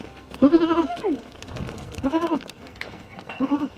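Goats bleating: three calls, the first and longest about a second in, a shorter one midway and a brief one near the end.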